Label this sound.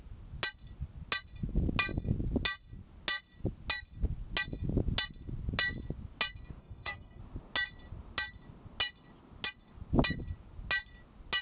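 hammer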